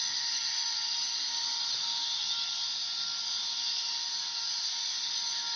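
Model train running along the layout track: a steady hissing whir of wheels and motor with a faint high whine.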